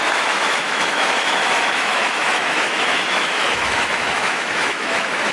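Arena crowd applauding a won point in a table tennis match, the clapping easing off slightly toward the end.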